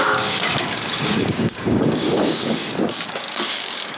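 BMX bike riding over concrete skatepark ramps: tyres rolling, with scattered sharp clicks and knocks from the bike. A short pitched sound comes right at the start.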